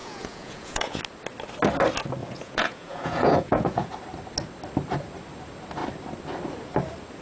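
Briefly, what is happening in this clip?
Screwdriver and steel parts of a side-by-side shotgun action clicking and tapping as the old hammer spring is levered out.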